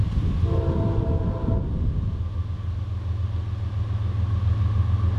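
Approaching CSX freight locomotive sounding its multi-tone air horn in one blast about half a second in, lasting about a second and a half, over a steady low diesel rumble that slowly grows louder. The horn is sounded as the train nears the grade crossing.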